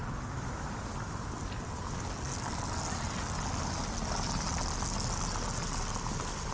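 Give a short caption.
City street traffic ambience: cars running over a cobblestone street with a steady low rumble.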